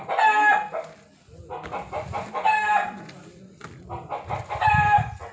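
Chicken calling three times, short, evenly pitched calls about two seconds apart.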